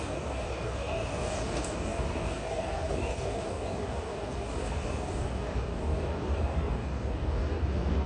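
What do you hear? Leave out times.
A Washington Metro Breda/Alstom 3000-series train departing an underground station and accelerating past.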